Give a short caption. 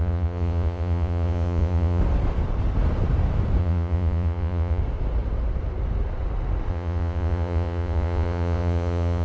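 Honda NC750X DCT's parallel-twin engine running at road speed, half buried under a steady low rumble of wind on the microphone.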